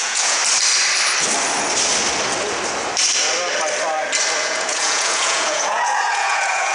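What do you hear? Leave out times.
Ball hockey play on a concrete arena floor: repeated sharp clacks and knocks of sticks hitting the plastic ball, the floor and the boards, with players' indistinct shouts and calls throughout.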